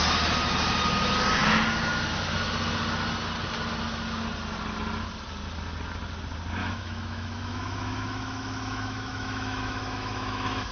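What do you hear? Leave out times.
Tatra trial truck's diesel engine working hard under load, with a high whine in its note.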